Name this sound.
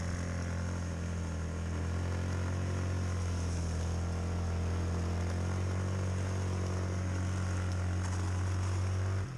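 ATV engine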